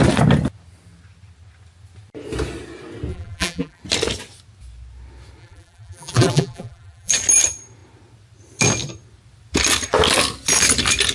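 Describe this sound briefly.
Steel sockets and hand tools clinking and clattering as they are picked through in a U.S. General tool chest drawer.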